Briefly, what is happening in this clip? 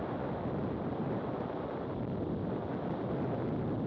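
Steady wind rush on an action camera's microphone on a BMW F800GS motorcycle at road speed, with the bike's running noise blended underneath.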